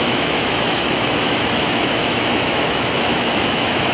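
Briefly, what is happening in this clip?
Steady rushing noise with a faint low hum from a standing electric limited express train's onboard equipment running while it is readied for service.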